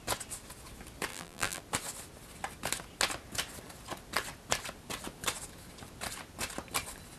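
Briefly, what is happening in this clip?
A deck of oracle cards shuffled by hand.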